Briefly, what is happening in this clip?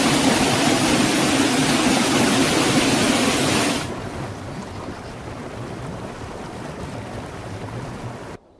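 Steady rushing of a mountain stream cascading over boulders.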